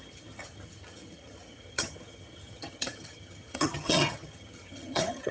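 Kitchen utensils and a blender jar being handled: scattered light clicks and knocks, with a louder clatter about three and a half seconds in and a few more knocks near the end.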